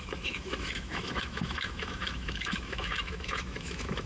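Chewing a mouthful of crispy fried chicken close to the microphone: a string of small, irregular crunches and clicks.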